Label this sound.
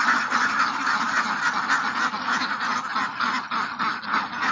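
duck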